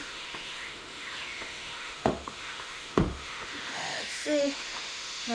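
Electric steam mop hissing as its pad is pushed across the floor, with two knocks about two and three seconds in, the second a heavier thud. Near the end come a few short murmured voice sounds.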